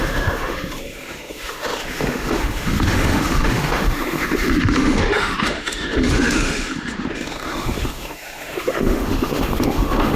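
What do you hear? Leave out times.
Wind buffeting the rider's camera microphone, mixed with the tyre and frame noise of a mountain bike descending a rough trail.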